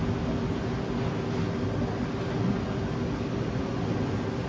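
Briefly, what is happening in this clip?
Steady hiss with a constant low hum.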